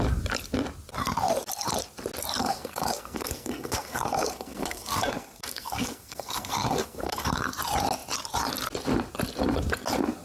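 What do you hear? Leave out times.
Close-miked biting and chewing of wet chalk chunks coated in a brown paste: a dense run of crunches and crackling clicks.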